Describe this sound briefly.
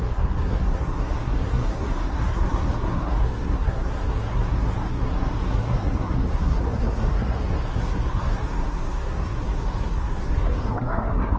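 A car driving on wet city streets: steady road noise with tyre hiss and wind buffeting the microphone, over a low rumble.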